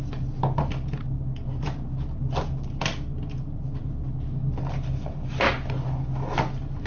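Small cardboard card box being handled and opened by hand: scattered light taps, clicks and rustles, with one sharper click about five and a half seconds in, over a steady low hum.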